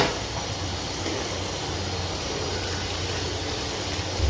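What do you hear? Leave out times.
A spatula stirring and scraping masala-coated chicken pieces in a nonstick pan.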